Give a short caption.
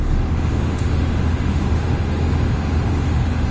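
A 2000 Nissan truck's engine idling at about 1000 rpm, heard from inside the cab, its idle wavering slightly up and down. This is the erratic idle of an idle control system fault (P0505), which the owner puts down to an idle air control valve that needs cleaning and adjusting.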